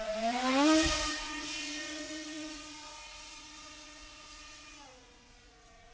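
Foamboard RC model of a Boeing T-7 Red Hawk passing low with its motor whining: the whine rises in pitch and is loudest about half a second in, with a rush of air, holds steady, then drops in pitch about four and a half seconds in and fades as the model flies off.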